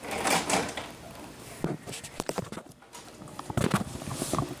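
A VCR starting a VHS tape, heard through rustling handling noise. There is one sharp click nearly two seconds in and two quick clicks half a second later, as the machine engages and play comes on.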